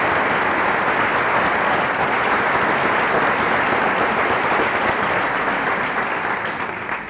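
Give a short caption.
Theatre audience applauding steadily.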